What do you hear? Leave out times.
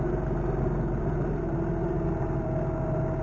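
A 50cc Cub-type single-cylinder four-stroke engine runs steadily under way, its pitch rising and falling a little with the throttle.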